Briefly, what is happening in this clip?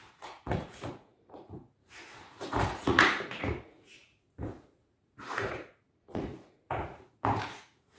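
Nike Air Max sneakers stepping and stamping on a tile floor, trampling a small rubber ball: a string of irregular short thuds and knocks, with a few longer rubbing, squeaking stretches as the soles press and scrape on the ball.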